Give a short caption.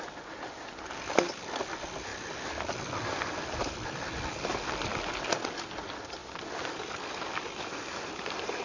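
Mountain bike rolling over a rough dirt trail: a steady rolling noise with scattered rattles and knocks as the bike goes over bumps.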